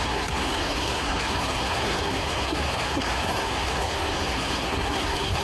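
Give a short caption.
Steady rush of running water.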